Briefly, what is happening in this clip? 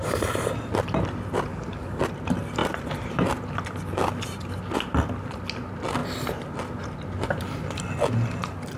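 People eating cold bean noodle soup: chopsticks clicking and scraping against stainless steel bowls.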